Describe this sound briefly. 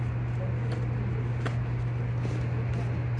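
Plastic sheeting crinkling and rustling in a few short bursts as a kitten moves on it.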